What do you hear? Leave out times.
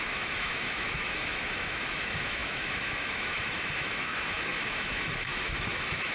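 Water rushing and splashing under a raft sliding through a funnel water slide, a steady wash of noise.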